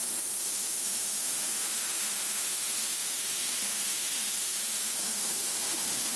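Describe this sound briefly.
Soda blaster nozzle spraying baking-soda media at a wooden nightstand to strip its finish: a steady hiss of compressed air and grit.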